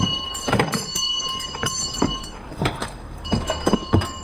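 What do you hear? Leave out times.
Footsteps and knocks as a tuba and a case are carried up metal steps into a wooden caravan, with the brass instrument and case bumping, over a steady low hum.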